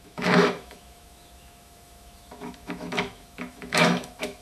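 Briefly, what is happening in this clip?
Spacer rings being slid by hand onto a threaded metal rod and pushed together in a stack: about a dozen short bursts of clicking and rubbing, with pauses between them.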